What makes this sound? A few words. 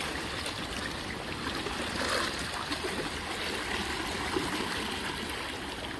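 ocean waves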